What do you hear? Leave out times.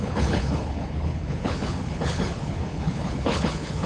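Container freight train of Koki container wagons rolling past, the wheels clacking over rail joints in a long run of clicks over a steady rumble.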